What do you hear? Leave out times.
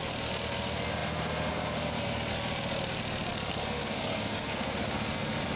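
Yamaha ATV engine running steadily as the quad drifts in circles on ice, its pitch gently rising and falling with the throttle.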